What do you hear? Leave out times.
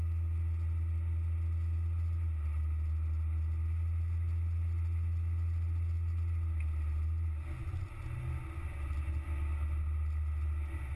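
Car driving slowly across beach sand, picked up by a camera mounted low on the outside of the body: a loud, steady low rumble of engine and tyres, with wind buffeting the microphone.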